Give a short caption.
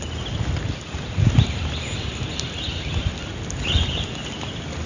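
Pine-forest ambience.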